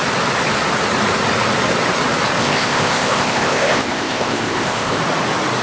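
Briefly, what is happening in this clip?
Steady rushing of a mountain stream flowing over rocks.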